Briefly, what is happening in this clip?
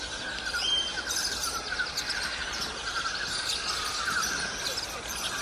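A continuous chorus of rapid, high chirping and trilling calls from small animals, with scattered higher chirps over it.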